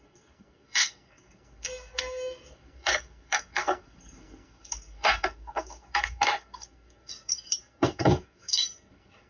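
Metal clinks and clanks as the parts of a dismantled angle grinder, its armature and housing, are handled and knocked together, with a short scrape about one and a half seconds in.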